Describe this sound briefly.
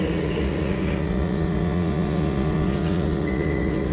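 De'Longhi pump espresso machine brewing, its pump giving a steady buzzing hum as espresso runs into the cup.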